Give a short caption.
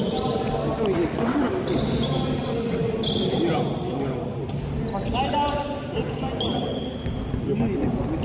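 Basketball bouncing on a hardwood gym court, a string of sharp thuds echoing around a large hall.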